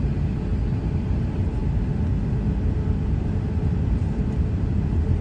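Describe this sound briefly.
Steady low rumble inside the cabin of an Emirates jet airliner taxiing on the ground, its engines running at low thrust.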